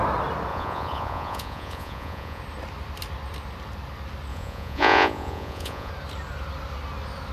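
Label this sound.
train horn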